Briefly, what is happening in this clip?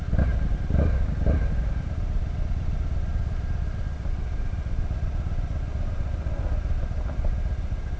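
2011 Victory Kingpin's 106-cubic-inch V-twin engine running on a ride.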